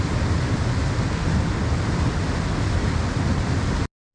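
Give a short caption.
Rushing mountain river pouring over boulders and small cascades: a steady, loud rush of water.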